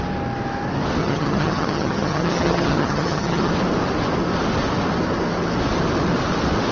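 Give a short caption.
Radio-controlled model airplane in flight, heard from its onboard camera: a loud steady rush of wind on the microphone with the faint whine of the motor and propeller underneath, its pitch shifting a few times as the throttle changes.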